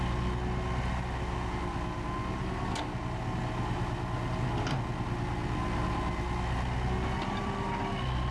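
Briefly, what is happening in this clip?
Hitachi EX120 hydraulic excavator's diesel engine running steadily as it digs and swings its bucket, its pitch shifting slightly now and then.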